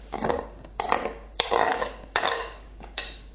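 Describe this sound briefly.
Plastic dough scraper scraping and knocking against a stainless steel mixing bowl as flour is worked into a soft dough, in a string of irregular strokes.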